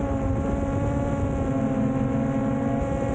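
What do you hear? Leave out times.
DJI Mavic Air 2 quadcopter hovering close overhead, its four propellers giving a steady droning whine that wavers slightly in pitch.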